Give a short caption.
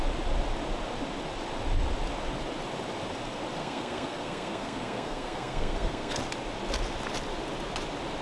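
Shallow stream flowing over stones, a steady rush of water.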